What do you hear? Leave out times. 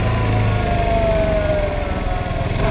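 Motorcycle engine running under way.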